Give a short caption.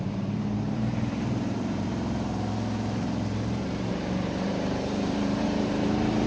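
1978 GMC four-wheel-drive pickup's engine revving in surges as the truck churns through a muddy field, its pitch rising and falling with the throttle and growing louder as it comes closer.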